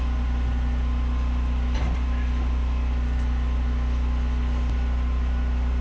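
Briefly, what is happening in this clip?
Wood-Mizer LT15 sawmill engine idling steadily, with scattered wooden knocks and thuds as lumber is handled and a log is rolled onto the mill bed.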